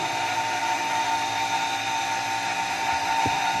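Steady electric motor whine with a fixed high tone, like a running pump or compressor, and a brief knock near the end.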